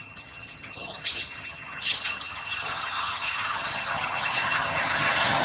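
Insects chirping in a fast, even pulse over a steady high buzz. A rustling hiss grows from about two seconds in.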